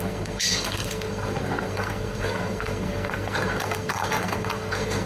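Plastic pieces of a DaYan Gem V2 twisty puzzle clicking as it is handled and turned: one sharper click about half a second in, then scattered soft clicks.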